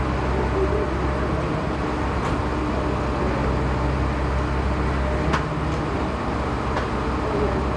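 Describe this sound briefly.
Heavy vehicle diesel engine running steadily with an even low drone, with a few faint clicks over it.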